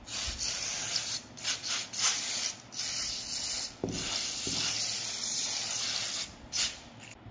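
Aerosol spray hissing out of a red extension straw onto rusted AK-47 parts in a series of short sprays with brief pauses, stopping about a second before the end.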